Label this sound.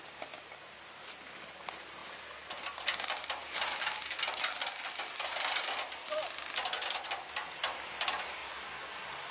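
airsoft gun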